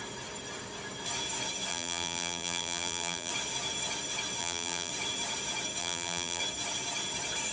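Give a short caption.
Lathe turning a cast phosphor bronze bushing dry, no coolant, with a carbide insert: a steady high whine and hiss from the cut over the machine's running hum.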